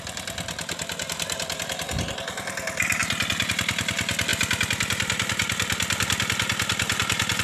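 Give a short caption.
Two-wheel hand tractor's single-cylinder diesel engine running steadily under load as it pulls a harrow through a flooded rice paddy, with a fast, even beat.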